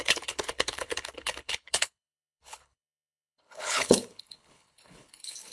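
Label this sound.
keyboard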